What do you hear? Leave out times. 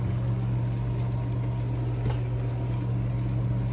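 Chicken wings deep-frying in a pot of hot canola oil: a steady bubbling sizzle over a steady low hum, with a few faint clicks of metal tongs as wings are lifted out.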